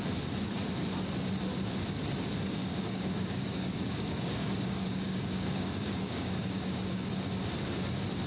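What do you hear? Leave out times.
Cabin noise of an Embraer E190 airliner taxiing: a steady hum from its General Electric CF34-10E turbofan engines at taxi power, with a low steady drone and a faint high whine.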